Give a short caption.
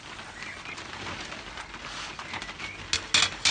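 Hand sanding.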